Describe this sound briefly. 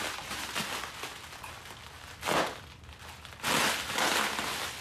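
Plastic bubble wrap crinkling and rustling as it is handled and pulled off a part.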